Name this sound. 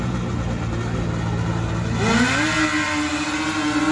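snowmobile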